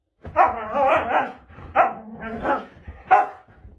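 Siberian husky 'talking': four drawn-out, pitch-bending moans and grumbles, the first and longest about half a second in, then three shorter ones, aimed at the other husky in play.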